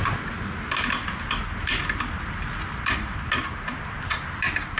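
Sharp, irregular metallic clicks of a wrench working the motor mount bolts on a vintage Craftsman 150 drill press, a few clicks a second.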